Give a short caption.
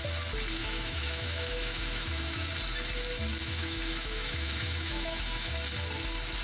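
Tomatoes and aromatics sizzling in a stainless steel pan as they are stir-fried with a spatula.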